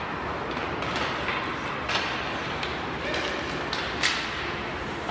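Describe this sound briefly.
Ice hockey play in an indoor rink: skates scraping on the ice and a few sharp clacks of sticks on the puck.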